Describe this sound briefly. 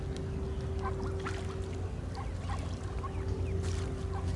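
Ducks and geese calling on a lake, short scattered calls over a steady low hum.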